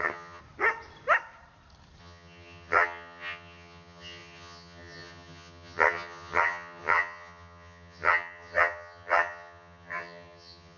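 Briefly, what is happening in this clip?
A dog barking over and over.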